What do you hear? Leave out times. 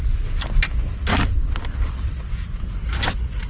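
A short-handled shovel digging into soil: about ten irregular chops and scrapes of the blade into the dirt, over a steady low rumble.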